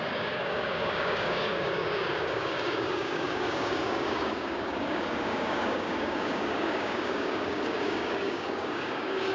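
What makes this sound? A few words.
jet airliner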